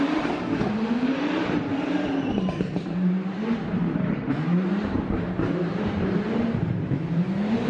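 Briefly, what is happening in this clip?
Rally car engine revving hard on a stage, the revs climbing and dropping again and again through the gears and corners.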